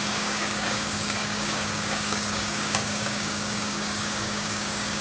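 Thin potato slices deep-frying in hot oil, sizzling steadily, nearly golden brown. A steady low hum runs underneath, and there is a light click about three seconds in.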